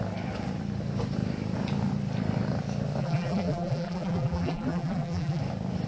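A domestic cat purring steadily, a low continuous rumble, with a couple of faint clicks.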